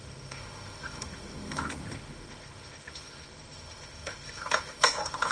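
Brewed coffee poured from a mug into a glass of milk and ice, a faint trickle, then a run of sharp glassy clinks near the end as the ice shifts against the glass.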